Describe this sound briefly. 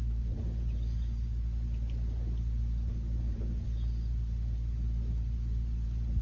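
A tabby cat licking his fur while grooming: faint, repeated licking sounds over a steady low hum.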